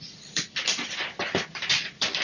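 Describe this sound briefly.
Sheet of origami paper rustling and crinkling as it is folded and creased by hand, with a folding tool scraping along the crease in quick, irregular crisp strokes.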